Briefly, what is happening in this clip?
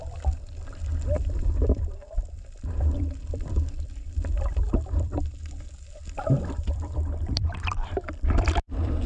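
Underwater sound picked up by a diving camera: a heavy low rumble of moving water with wavering gurgles, and a few sharp knocks.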